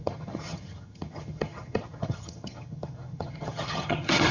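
Wax crayon tapping and scraping on a paper plate as raindrops are dotted in: irregular short taps, two or three a second. Near the end there is a louder handling noise as the plate is moved.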